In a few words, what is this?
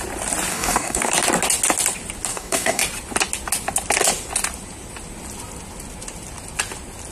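plastic bottle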